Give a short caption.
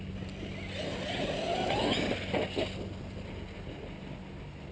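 HPI Savage Flux HP 1/8-scale brushless electric RC monster truck running on 6S LiPo across grass.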